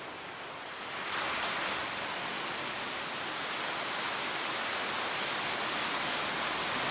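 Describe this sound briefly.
Mediterranean Sea surf washing onto a sandy beach.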